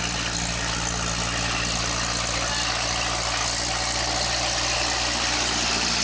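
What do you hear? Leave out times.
Ursus C-360 tractor's four-cylinder diesel engine running steadily under load while pulling a mounted plough through stubble.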